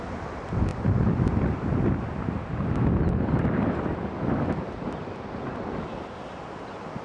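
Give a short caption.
Ocean surf breaking on a beach, a steady wash of noise.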